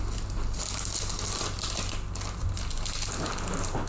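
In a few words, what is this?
plastic packaging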